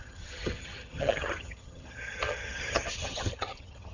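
Water splashing and sloshing as a hooked carp is drawn over a landing net at the surface, with scattered clicks and knocks.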